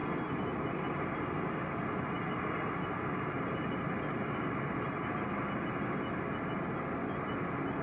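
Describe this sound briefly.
Heavy snow-clearing machinery running steadily: an even engine rumble with a faint constant hum and no breaks.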